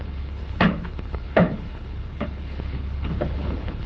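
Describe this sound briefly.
Heavy footsteps climbing wooden stairs.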